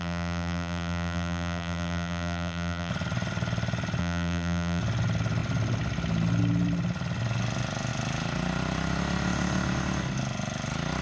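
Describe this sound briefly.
Yamakoyo BG435 four-stroke OHC brush cutter engine running at a steady idle.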